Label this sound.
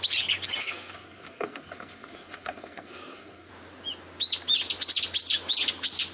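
bird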